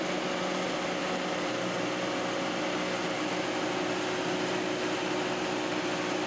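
An engine running steadily with a constant hum, with no change in speed.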